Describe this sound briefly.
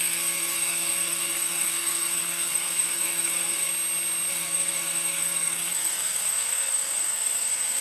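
A small power tool running with a steady high whine and hiss.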